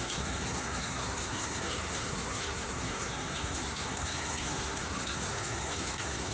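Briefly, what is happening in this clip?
Steady rain falling in a thunderstorm, even and unbroken.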